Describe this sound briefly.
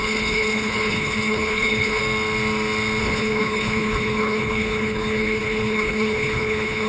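Outboard motor of an inflatable dive boat running at a steady cruising speed, an even hum that does not change pitch.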